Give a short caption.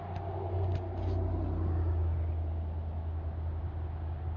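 Spinning reel being cranked to retrieve a spinner lure, a steady gear whir.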